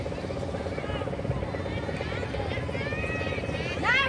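A steady machine drone with a fast, even pulse carries on over a low outdoor rumble. Players' distant shouts and calls break in at intervals across the field.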